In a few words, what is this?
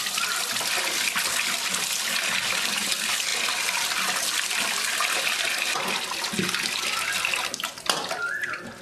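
water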